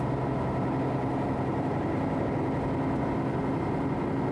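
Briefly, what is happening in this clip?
Diesel railcar heard from inside the passenger cabin, its engine running under power with a steady drone and hum.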